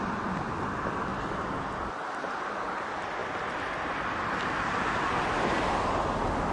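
Steady road traffic noise, the hiss of tyres from passing cars, growing a little louder toward the end.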